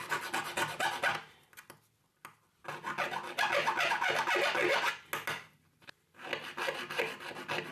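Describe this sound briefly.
Hand file rasping in quick, even strokes across a small aluminium revolver front sight blade, taking it down to fit its seat.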